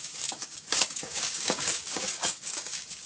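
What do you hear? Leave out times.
Plastic film and bubble-wrap packaging crinkling and crackling as it is cut with scissors and pulled open by hand, a continuous run of small crackles.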